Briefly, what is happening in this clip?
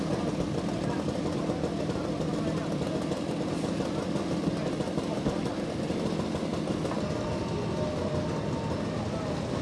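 A steady engine running throughout.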